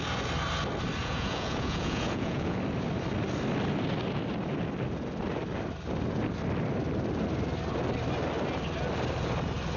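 Ride-on tandem asphalt roller's engine running steadily as the roller works back and forth compacting fresh asphalt.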